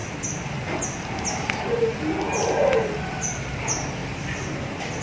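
A small bird chirping faintly: a string of short, high, falling chirps, some in quick pairs, repeating irregularly against a quiet background.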